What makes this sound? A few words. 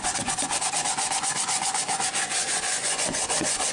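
scrub brush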